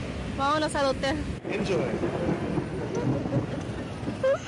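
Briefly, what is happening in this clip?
Steady city street traffic noise from passing cars, with short bursts of voices and a laugh over it.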